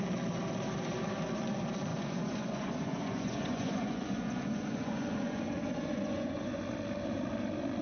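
Mi-8 transport helicopter flying low overhead: a steady, loud rapid beat of the main rotor over the engine noise.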